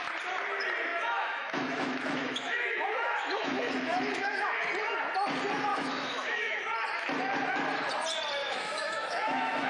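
Basketball bouncing on a hardwood court during live play, under continuous voices in the hall.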